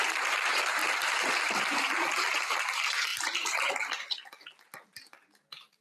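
Small audience applauding, the clapping dying away about three and a half to four and a half seconds in.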